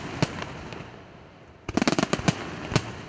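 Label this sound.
fireworks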